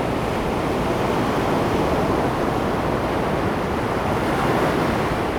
永安海濱公園, Xinwu Dist., Taoyuan City - high tide time
on the beach, high tide time, sound of the waves
Zoom H2n MS+XY
26 August, ~14:00